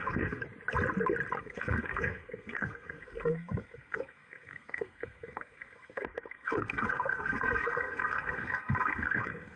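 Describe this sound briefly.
Muffled gurgling and lapping of lake water with irregular knocks and crackles, heard through a submerged camera's waterproof housing.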